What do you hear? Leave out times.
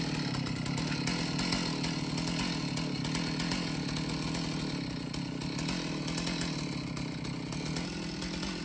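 Chainsaw running steadily for a long stretch.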